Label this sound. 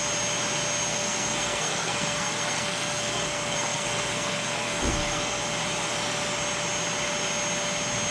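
vacuum cleaner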